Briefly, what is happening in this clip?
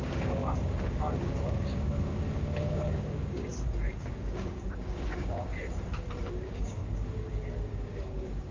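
Volvo B9TL double-decker bus under way, heard from the upper deck.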